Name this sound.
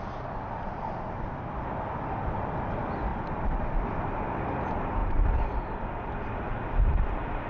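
jet airliner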